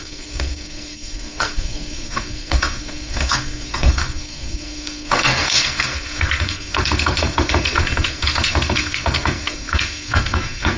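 Keys on a Commodore Plus/4 keyboard clicking: scattered clicks at first, then a quicker run of keystrokes from about halfway.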